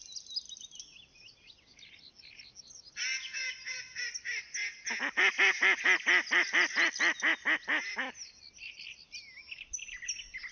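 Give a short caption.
A hen duck quacking in long runs of rapid, evenly spaced calls, four runs in all.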